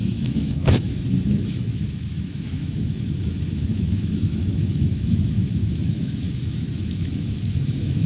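Thunderstorm: a continuous low rumble of thunder under a steady hiss of rain, broken by one sharp crack about half a second in.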